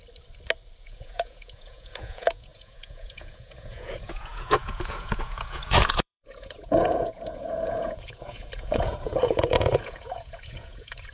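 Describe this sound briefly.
Underwater sound picked up by a submerged action camera: irregular sharp clicks over a muffled low rumble.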